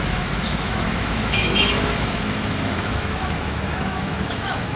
Soundscapes > Urban
Traffic in Calapan city, Philippines. (Take 2) I made this recording from a balcony located in Calapan city (Oriental Mindoro, Philippines), right in front of Xentro Mall, at the end of the afternoon. One can hear quite heavy traffic with lots of vehicles (cars, motorcycles, some trucks and some jeepneys) passing by and onking at times, as well as the voices of some people coming in or going out the mall. From time to time, one can also hear men shouting to invite passengers to come in their jeepney or tricycle, as well as a bus honking (starting at #4:35), calling passengers going to Bulalacao. Recorded in August 2025 with a Zoom H5studio (built-in XY microphones). Fade in/out applied in Audacity.